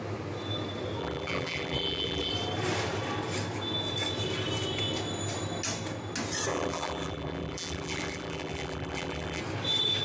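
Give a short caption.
Steel spatula scraping and clinking against a steel kadai as a mustard-paste masala is stirred with water being added, in scattered strokes over a low steady hum.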